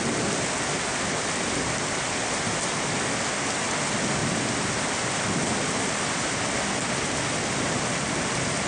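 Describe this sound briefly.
Steady heavy rain of a night thunderstorm, with rolls of thunder rumbling over it.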